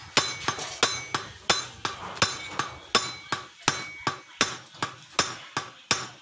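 A small hammer striking the steel clutch housing and gear of a Suzuki X4 motorcycle, about three quick blows a second, each with a short metallic ring. The blows are peening the housing down onto the newly fitted clutch damper, which is not yet fully seated, to take the play out of the housing.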